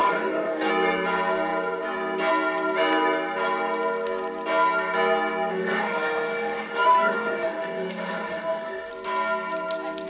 berlin, nansen/pflügerstr. - sunday evening churchbells
sunday evening churchbells from nearby reuterplatz
Berlin, Germany